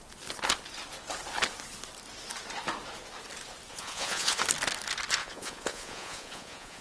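Bible pages being leafed through: a handful of short paper rustles and flicks about a second apart, with a quicker run of rustling about four to five seconds in.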